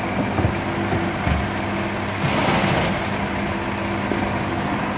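A steady low mechanical hum, like a motor running, with a few short knocks and a rustle of things being handled.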